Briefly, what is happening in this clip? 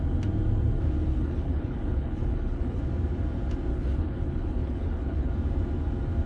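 Mobile crane's diesel engine and hydraulics running steadily under load, heard from inside the operator's cab as the crane slews: a steady low drone with several held tones.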